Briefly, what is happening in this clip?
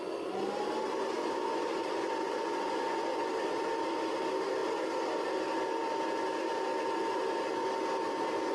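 Steady whir of an electric appliance motor.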